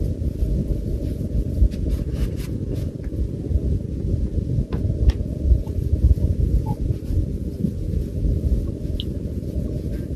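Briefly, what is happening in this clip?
Hands kneading a soft, sticky butter-enriched bread dough on a stainless steel worktop: irregular muffled thuds and squishes as the dough is pushed and folded, with a few faint clicks.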